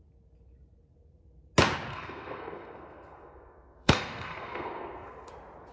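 Two gunshots about two and a quarter seconds apart, each a sharp crack followed by a long echoing tail that dies away over about two seconds.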